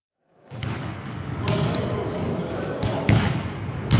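Basketball bouncing on a hardwood gym floor during a game, the impacts echoing in a large hall, with brief high squeaks and players' voices. The sound comes in after about half a second of silence.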